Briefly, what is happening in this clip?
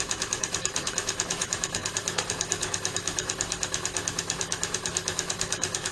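Small tealight-heated model Stirling engine (Stirling 60) running with a fast, even mechanical ticking from its piston and linkage.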